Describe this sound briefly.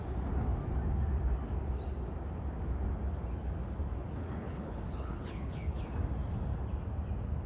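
Steady low rumble of motorway traffic overhead.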